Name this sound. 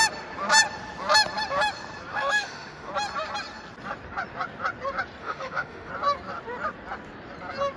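goose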